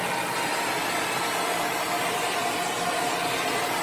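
Handheld gas blowtorch burning steadily, a constant hiss of the flame as it scorches the grain of a pine board.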